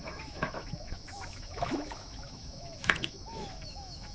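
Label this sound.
rolling pin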